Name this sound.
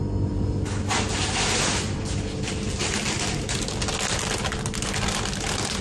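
plastic bag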